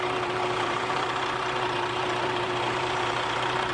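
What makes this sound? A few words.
truck engine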